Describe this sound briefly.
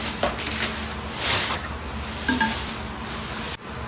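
A plastic carrier bag and a paper takeaway bag rustling in irregular bursts as they are handled and food packaging is pulled out.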